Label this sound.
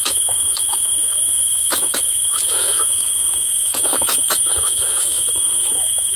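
insects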